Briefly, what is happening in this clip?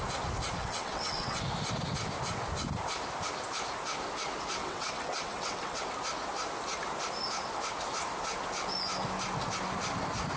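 Kapalabhati breathing.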